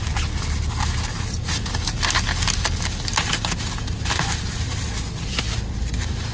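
Bubble wrap being unwound and handled, crinkling and rustling, with scattered sharp crackles; the two loudest snaps come about three and a half and four and a half seconds in.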